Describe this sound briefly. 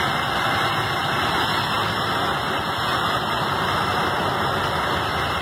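Kenworth T800 semi tractor's diesel engine idling steadily.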